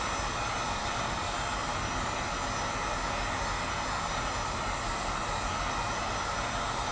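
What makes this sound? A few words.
heat gun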